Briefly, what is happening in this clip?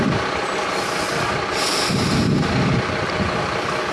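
A heavy vehicle's engine idling steadily.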